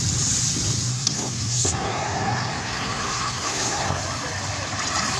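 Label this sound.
frying food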